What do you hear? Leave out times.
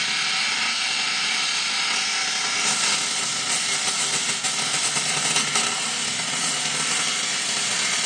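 A gouge cutting the outside of a large monkey puzzle wood blank spinning on a wood lathe: a steady shearing hiss.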